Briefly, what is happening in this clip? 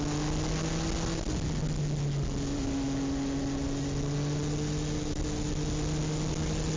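MV Agusta Brutale 800RR's three-cylinder engine under way, its revs rising and falling with the gears.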